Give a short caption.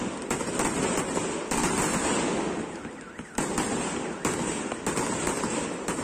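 Aerial fireworks display.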